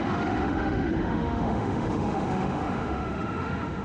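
Jurassic World VelociCoaster, an Intamin steel launched coaster, running a train through its track: a steady rumble of wheels on steel with a whine that rises and falls over it.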